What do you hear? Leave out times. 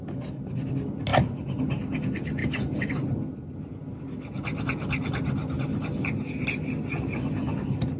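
Hand rubbing and scrubbing on the black plastic body of a Kodak Instamatic 300 camera, working the white oxidation off.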